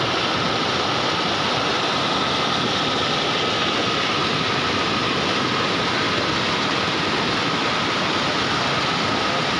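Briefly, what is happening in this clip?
Muddy floodwater rushing and churning in a swollen stream as it pours over a road edge: a steady, loud rush of water.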